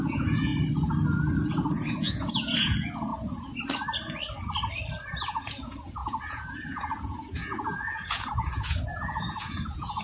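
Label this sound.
bird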